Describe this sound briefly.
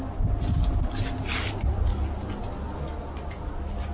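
Wood fire burning in a brick barbecue firebox, giving off scattered irregular crackles and pops over a low rumble.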